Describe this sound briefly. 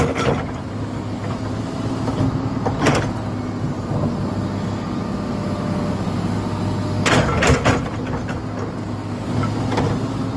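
Crawler excavator's diesel engine running steadily under working load with a faint hydraulic whine, while its bucket digs a road shoulder.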